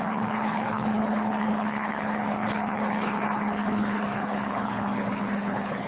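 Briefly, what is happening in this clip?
A steady engine drone, a low hum that starts suddenly, holds.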